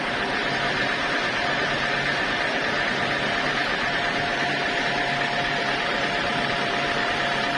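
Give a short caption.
Homemade band sawmill running steadily between cuts, not cutting: a constant machine hum and whine over a steady hiss.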